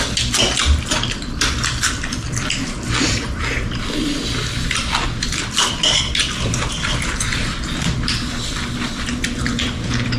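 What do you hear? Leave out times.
Dishes and utensils clinking and scraping while people eat a meal, as many small, irregular clicks throughout.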